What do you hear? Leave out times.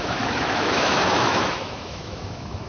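Small waves breaking and washing up a sandy beach.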